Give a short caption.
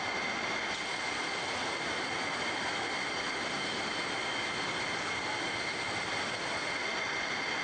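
A high-speed beer-bottle case packer running on a packing line: a steady mechanical din with a constant high whine and several fainter high tones above it.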